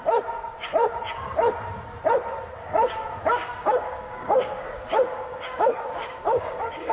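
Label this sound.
dog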